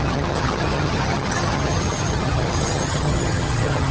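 Outdoor street ambience: a steady low rumble with a faint hiss and distant car traffic, growing a little louder in the last second or so.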